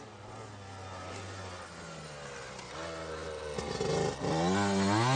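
Motocross dirt bike engines: one running fairly quietly in the distance, then from about four seconds in another bike comes close, its engine revving up and down with the throttle and growing loud.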